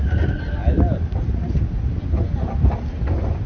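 Indistinct talk over a steady low rumble.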